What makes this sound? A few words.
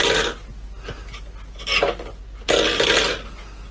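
water tap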